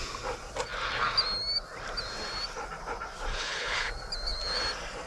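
Hunting dog panting, with faint short high-pitched squeaks now and then.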